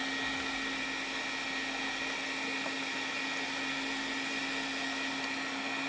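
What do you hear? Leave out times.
Starwind SMG-5550 electric meat grinder running steadily under load, stuffing minced meat through its sausage attachment into a casing. The motor gives a constant hum with a thin, steady high whine above it.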